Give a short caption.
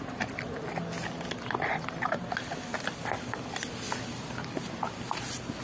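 Rottweiler gnawing a pork bone.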